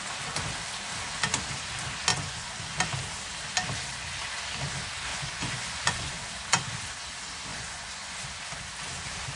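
Tofu, mushrooms and peppers in a soy-sauce glaze sizzling in a frying pan as they are stir-fried with wooden spatulas, with sharp taps of the spatulas against the pan about once a second.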